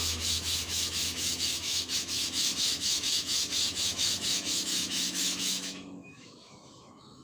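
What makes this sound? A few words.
sanding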